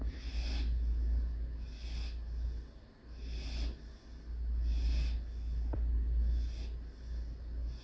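German Shorthaired Pointer puppy breathing softly in its sleep, a quiet airy breath about every second and a half. A faint click about five and a half seconds in, over a low steady hum.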